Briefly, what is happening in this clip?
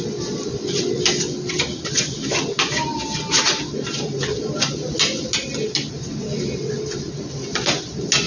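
A tarot deck shuffled by hand, a quick irregular run of soft card clicks and flicks.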